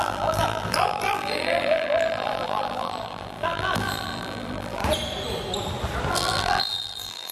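Basketball bouncing on a hardwood court during play, mixed with players' shouts, all echoing in a large sports hall.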